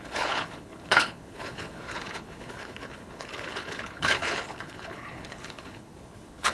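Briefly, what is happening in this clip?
Small metal hardware (new nuts, bolts and washers for a spring perch) being handled: a scatter of short clinks and rattles with some rustling.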